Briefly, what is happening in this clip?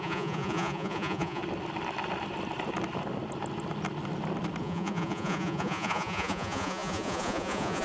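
Wind rushing over the microphone and tyre noise on tarmac from a bicycle riding along a lane.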